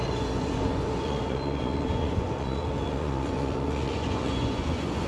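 Wind blowing across the microphone: a steady low rumble, with a few faint steady tones behind it.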